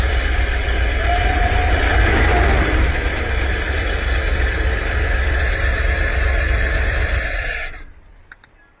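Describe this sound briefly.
Dodge Tradesman van's carbureted engine idling steadily, heard up close through the open engine cover inside the van.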